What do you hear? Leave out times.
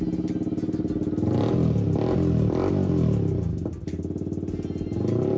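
Yamaha MT-15's single-cylinder engine running through an SC Project slip-on muffler that is held in place by hand on the link pipe for a sound test. It idles steadily and is revved in several short throttle blips.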